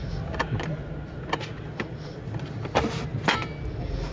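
Clicks and knocks of the plastic ski pass-through hatch in a Volkswagen ID.4's rear seatback being gripped and pulled open, over a steady low background hum. Several light clicks come first, and the two loudest knocks come about three seconds in, half a second apart.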